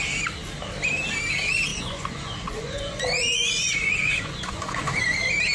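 Downy raptor chicks begging for food with about four high, wavering calls during hand-feeding.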